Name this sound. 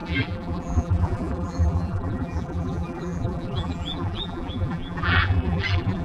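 water birds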